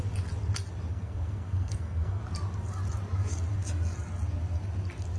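Close-miked chewing and biting of pieces of glazed meat: many short, sharp wet smacks and clicks over a steady low hum.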